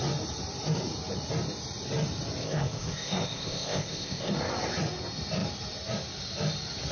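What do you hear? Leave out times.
Steam locomotive, GWR 57xx-class pannier tank 7754, hissing steam from its open cylinder drain cocks.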